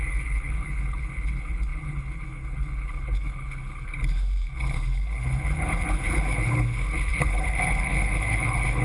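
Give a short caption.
Caterham Seven's engine driven flat out around a circuit, heard from the open cockpit through heavy wind rush; its note climbs and falls repeatedly with the throttle and gear changes.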